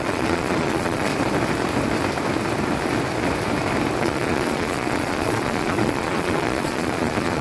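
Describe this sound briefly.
Steady monsoon-season rain falling on leafy plants: a dense, even patter of raindrops on wet leaves that does not let up.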